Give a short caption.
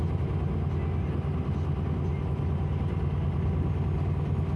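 Karosa C955 Récréo intercity bus under way, heard from inside the passenger cabin: a steady low drone of the diesel engine with road noise.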